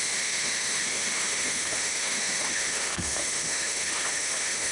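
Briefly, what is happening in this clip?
Steady high hiss of tropical forest insects.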